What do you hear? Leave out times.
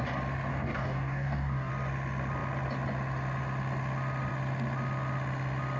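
Bobcat E85 excavator's diesel engine running steadily while the bucket digs into and drops gravel, with several loud crunches and clatters of stone.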